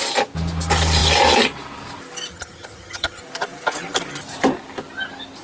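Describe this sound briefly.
Dry gypsum powder tipped from a cup into a plastic box of water.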